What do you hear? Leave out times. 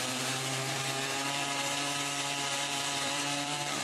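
A gas chainsaw runs steadily at high revs as it saws into the wooden case of an upright piano.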